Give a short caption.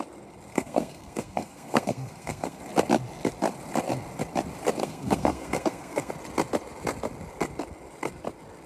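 Penny board riding, its wheels rolling with a steady rumble and many quick, irregular clicks.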